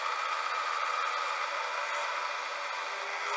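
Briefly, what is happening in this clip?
Benchtop drill press running, its quarter-inch bit boring a hole in a small block of wood: two stretches of steady motor and cutting noise.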